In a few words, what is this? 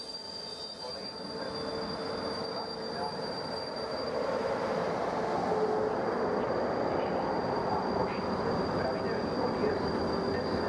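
passenger train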